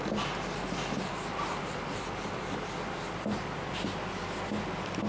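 Marker pen writing on a whiteboard: light rubbing strokes with about five short taps as the tip strikes the board.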